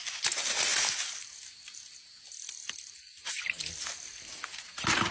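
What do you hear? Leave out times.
Eel grabber working in a shallow muddy ditch: scattered splashes and sloshes, rustling of dead leaves and clacks of the toothed metal jaws.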